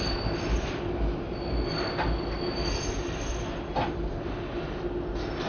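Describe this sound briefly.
Toronto subway train running, heard from the front car.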